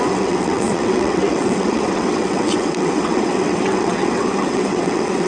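Steady cabin noise of a Boeing 747-400 taxiing, heard from inside the cabin: an even hum and rumble from its four jet engines at low power, with no change in pitch.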